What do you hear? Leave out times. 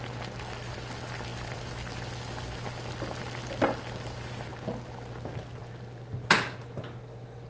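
A pot cooking on a stove burner, giving a steady low sizzling, bubbling hiss.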